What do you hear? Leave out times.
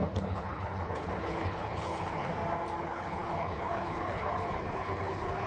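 Interior running noise of a Siemens Desiro Class 350 electric multiple unit in motion: a steady low rumble of the wheels on the track, with a few faint clicks and faint steady tones over it.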